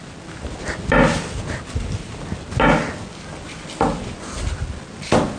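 Rolling pin working a sheet of dough on a board, knocking against the board four times, about once every second and a half.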